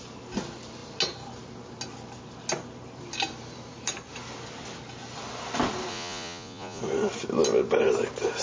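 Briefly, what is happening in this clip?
Scattered sharp clinks and knocks as a piece of seasoned beef is set onto the wire rack inside a Flavorwave turbo oven's glass bowl, over a steady low hum.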